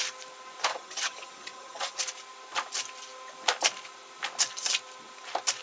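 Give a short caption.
Digging in rocky ground by hand.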